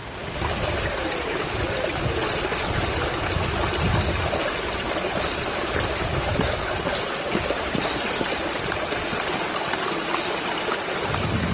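Shallow stream running over and around stepping stones, a steady trickling wash. It is dotted with a few faint clicks and some short, high chirps.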